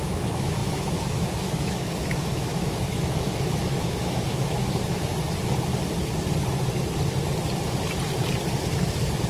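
Steady rush of flowing river water: a low, even rumble with a fainter hiss above it.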